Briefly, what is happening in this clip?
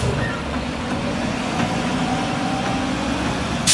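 Heil split rear loader garbage truck's diesel engine idling steadily with faint rattles.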